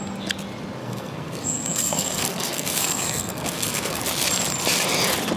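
A person eating: chopsticks clicking against a porcelain rice bowl and quiet chewing, over steady outdoor street background noise, with a few faint high chirps.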